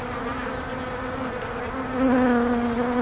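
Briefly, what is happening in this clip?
Bees buzzing as they forage in a blossoming palo verde tree: a steady hum of many bees.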